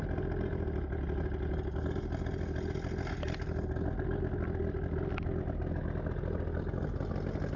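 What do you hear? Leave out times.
Tracker 50 outboard motor running steadily out of the water, cooled by a garden hose feeding its lower unit.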